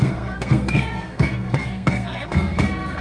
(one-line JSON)
{"title": "St. James's, London, UK - This Presidency Will Not Stand", "date": "2017-01-21 13:00:00", "description": "This is a recording of one of the chants sung on the Women's March on 21st January 2017, where many of us gathered - 100,000 or so according to the estimates - to protest against the threats to human rights and equality posed by the new US President. Recording cut short because once I joined in with the chanting, the audio got very peaky!", "latitude": "51.51", "longitude": "-0.14", "altitude": "31", "timezone": "GMT+1"}